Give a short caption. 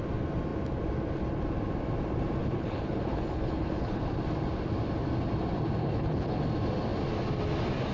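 Steady road and engine noise heard from inside a moving vehicle driving along a paved highway: a continuous low rumble of tyres and engine.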